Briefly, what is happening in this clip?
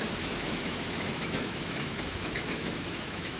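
Heavy thunderstorm downpour.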